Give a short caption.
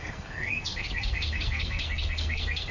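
Northern cardinal singing: a few rising slurred whistles.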